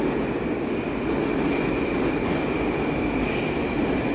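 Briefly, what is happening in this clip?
Metro trains in an underground station.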